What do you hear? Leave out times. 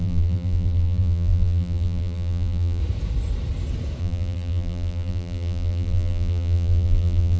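Steady low rumble of a moving vehicle heard from on board.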